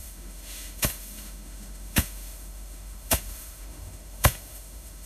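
A steel spade blade chopping down into hard, sandy ground and grass roots, five sharp strikes about a second apart.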